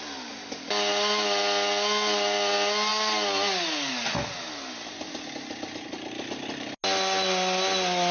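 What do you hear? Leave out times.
Two-stroke chainsaw running at full throttle in several long stretches while cutting willow limbs.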